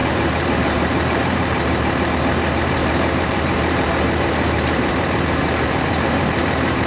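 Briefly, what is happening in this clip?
The Cummins ISC inline-six diesel of a 1999 NovaBus RTS transit bus, heard from inside the bus, running with a steady low drone.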